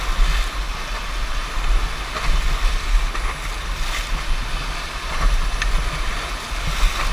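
Whitewater rapids rushing and churning around a raft, a steady hiss of water. Wind buffets the microphone in an uneven low rumble.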